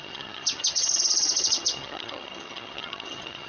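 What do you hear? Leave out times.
A small songbird singing.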